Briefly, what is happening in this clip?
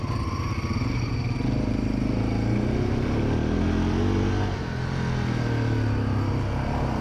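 Honda ATV engine running as the quad rides along a dirt trail, the engine note rising and falling with the throttle.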